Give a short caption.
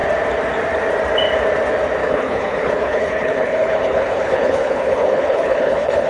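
O scale model grain train running on the track, a steady mechanical hum of its motors and rolling wheels with a few faint ticks.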